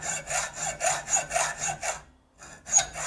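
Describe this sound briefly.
Hand hacksaw cutting through a metal workpiece held in a bench vise.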